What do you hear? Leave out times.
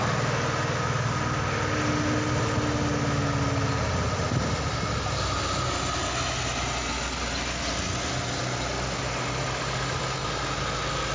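Heavy truck engine labouring up a steep climb, mixed with the road noise of cars passing.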